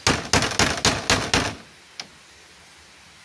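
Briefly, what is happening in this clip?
Hammer striking a bamboo strip on a woven split-bamboo panel.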